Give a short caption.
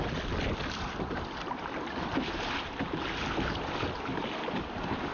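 Wind buffeting the microphone over water splashing and sloshing against a sea kayak's bow as it is paddled through choppy sea.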